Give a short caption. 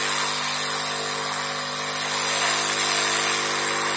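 Hot-air rework gun blowing steadily: an even hiss of air over a low motor hum, reflowing solder to fix a replacement MOSFET onto the motherboard's VRM.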